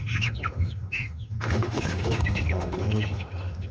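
Young chickens in a wire cage peeping. About halfway through comes a second and a half of scuffling and rustling as the birds scramble.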